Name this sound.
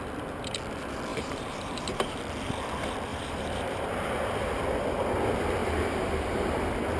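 ambient noise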